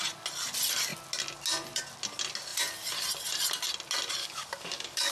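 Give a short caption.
Long metal spoon stirring and scraping a thick curry mixture around a stainless steel pan, in repeated strokes, while the curry sizzles over the heat.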